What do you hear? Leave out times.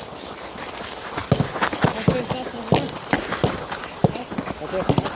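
Footballs being kicked on a grass training pitch.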